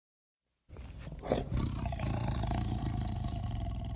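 Bengal tiger roaring: one long, low call that starts about a second in, grows louder half a second later and holds.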